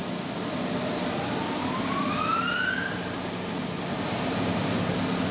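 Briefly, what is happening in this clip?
MacNeil tunnel car wash equipment running: a steady hiss of water spray and machinery.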